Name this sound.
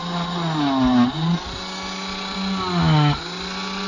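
rotary tool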